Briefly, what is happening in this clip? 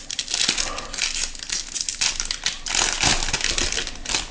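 Plastic wrappers of 2020 Bowman Chrome hobby card packs crinkling and tearing as they are opened by hand.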